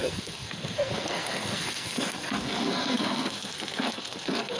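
Water sizzling on the hot flat griddle plate of a gas barbecue grill as it is scrubbed with a grill brush and paper towel, with repeated scraping strokes and clicks.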